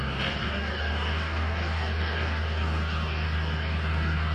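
Ford 6.0L Power Stroke V8 diesel, still cold, raised from idle to a fast idle of about 1,200 rpm, stepping up about half a second in and then running steadily. Its variable-geometry turbo, which the mechanic finds seized, builds no boost.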